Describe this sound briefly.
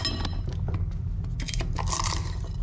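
Old fiberglass layup and rotten wood cracking and crunching as they are pried and torn out with a hand tool.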